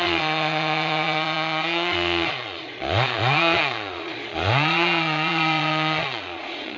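Two-stroke chainsaw cutting into a large tree trunk at full throttle. It eases off about two and a half seconds in, is revved up twice briefly, runs at full throttle again for a couple of seconds, then drops back toward idle near the end.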